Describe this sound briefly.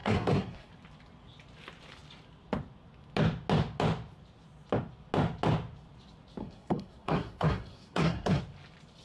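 Soft-faced hammer knocking a smart lock's body into a tight-fitting door mortise: sharp blows in quick runs of three or four, with short pauses between runs.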